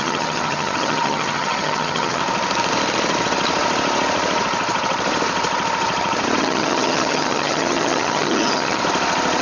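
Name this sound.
motorcycle engine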